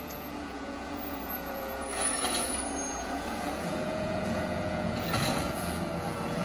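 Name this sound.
garbage truck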